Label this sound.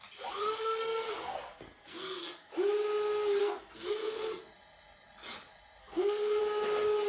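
RC excavator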